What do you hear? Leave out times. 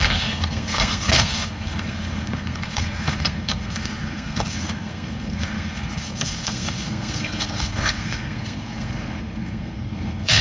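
Kraft card being handled and tapped on a cutting mat, with sharp clicks as a sliding paper trimmer is set in place.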